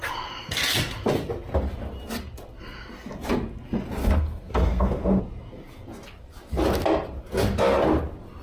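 Car body parts being handled in a garage: irregular knocks, clunks and scrapes, with louder clunks about half a second in and twice near the end.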